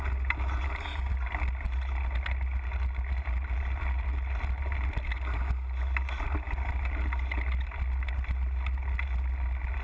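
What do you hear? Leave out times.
Mountain bike riding over a dirt trail, heard as a steady low wind and vibration rumble on an action camera's microphone, with a few sharp clicks and rattles from the bike going over bumps.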